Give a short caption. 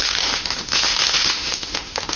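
Small clear plastic zip-lock bags of round diamond-painting drills crinkling continuously as they are handled and turned over in the hands.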